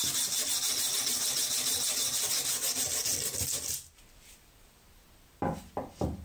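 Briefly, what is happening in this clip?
A hand brush scrubbing rust off an old steel scythe, with fast continuous back-and-forth strokes.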